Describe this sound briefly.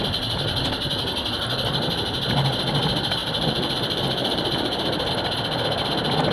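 Roundhouse Karen, a small gas-fired live-steam garden locomotive, running along the track: a steady hiss with fast, even rattling and a rumble from the wheels on the rails.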